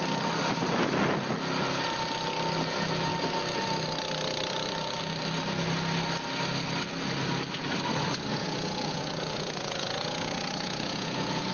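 Small go-kart engines running hard, a loud, steady drone with a wavering whine, heard from on board a kart.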